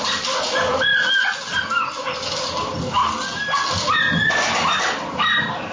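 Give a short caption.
Belgian Malinois puppies, about seven weeks old, yipping and whining in many short high calls, with scattered knocks and clatter.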